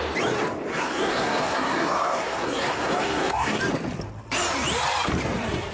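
Traxxas X-Maxx RC monster truck's brushless electric motor whining up and down in pitch as the throttle is worked, with sudden breaks where short clips are cut together.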